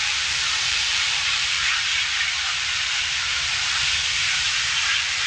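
Large fire at an LP gas plant burning: a loud, steady hiss with a low rumble beneath.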